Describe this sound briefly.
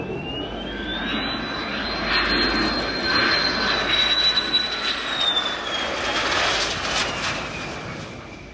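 General Dynamics F-16C Fighting Falcon jet engine on final approach to landing, running with a high whine over steady jet noise.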